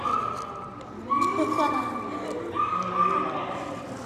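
A dog whining: three high, drawn-out whines of about a second each, over voices in the room.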